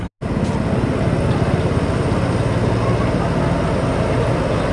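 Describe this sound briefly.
Vehicle engines idling and running in a queue of traffic.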